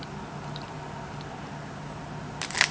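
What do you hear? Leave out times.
Small tabletop handling sounds: crinkling of Choco Pie snack wrappers and light clicks and knocks of a glass and plate, some ringing briefly.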